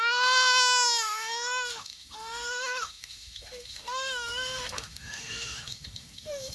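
A baby crying: one long wail, then a string of shorter cries about a second apart.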